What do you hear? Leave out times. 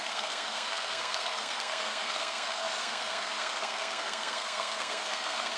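Wild mustard greens and chicken sizzling steadily as they stir-fry in an electric hot pot, stirred with chopsticks, with an occasional sharp click.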